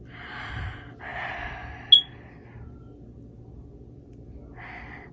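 A person breathing out heavily twice, then two shorter breaths near the end, with a brief sharp squeak about one and a half seconds in.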